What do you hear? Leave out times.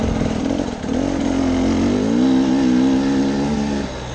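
A 2016 Husqvarna TE300 two-stroke dirt bike engine under way on a trail.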